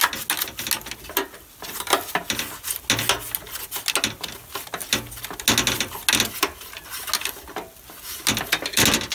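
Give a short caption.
Irregular clicks, taps and light metallic rattles of hand tools and metal parts as an RV furnace's blower motor assembly is fitted back into its compartment and fastened.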